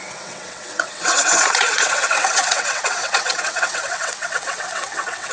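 Single-serve Keurig coffee maker brewing: a click about half a second in, then the machine's pump starts with a fast pulsing noise as coffee dispenses into the cup, slowly fading.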